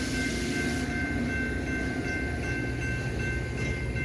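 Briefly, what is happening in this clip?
Railroad passenger coaches rolling slowly past close by.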